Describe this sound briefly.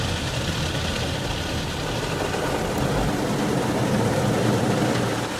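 Automatic conveyor car wash heard from inside the car.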